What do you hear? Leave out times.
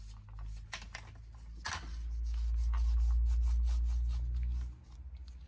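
Shop rag rubbing and scrubbing over the aluminium cylinder face of an ATV engine crankcase, degreasing it before the base gasket goes on.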